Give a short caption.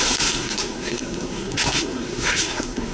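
Plastic packaging and bubble wrap crinkling and rustling as a parcel is unwrapped by hand, with a few sharp crackles.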